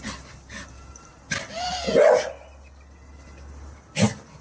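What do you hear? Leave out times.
Staffordshire bull terrier barking.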